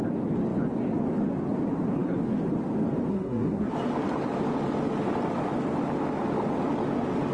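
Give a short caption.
Steady drone of the motor ship MS Oldenburg's diesel engines under way, with water rushing past the hull and wind on the microphone.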